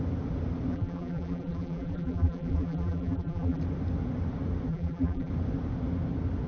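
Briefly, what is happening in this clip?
Refrigeration compressors and condenser fans running with a loud, steady hum.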